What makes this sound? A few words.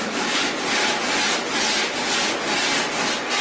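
sanding block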